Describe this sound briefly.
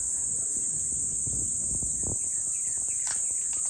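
A chorus of insects: a steady, high-pitched shrill buzz with no let-up.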